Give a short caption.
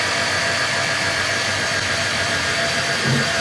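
CNC-converted Optimum BF20L milling machine running, its spindle turning a 10 mm four-flute carbide end mill at 3000 rpm into a UHMWPE block, with the axis motors humming through short moves.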